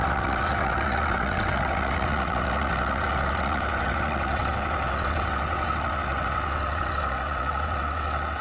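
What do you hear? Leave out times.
Sonalika DI 47 tractor's diesel engine running steadily under load as it pulls a nine-tine cultivator through ploughed soil.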